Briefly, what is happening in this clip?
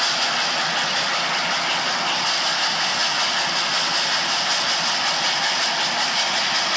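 Steady road and wind noise of a car moving at speed, heard from inside the car.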